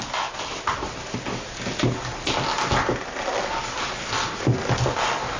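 Hands rubbing and squeezing a black leather jacket and a silky pink satin Chinese dress: irregular rustling and crinkling, with a few soft thumps.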